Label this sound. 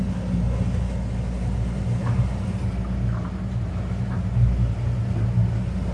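boat engine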